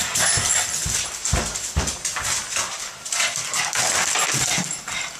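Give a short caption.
Two Boston terriers play-fighting, with growls and yips over claws scrabbling and skittering on a tile floor.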